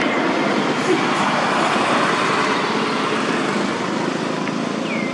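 Steady road-traffic noise that swells to its loudest about one and a half seconds in, as a vehicle passes, then eases off. A short high chirp sounds near the end.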